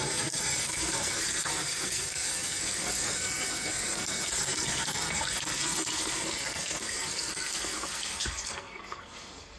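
Kitchen faucet running into a stainless steel sink, the stream splashing over a whole fish held under it as it is rinsed. The water shuts off near the end, about eight and a half seconds in.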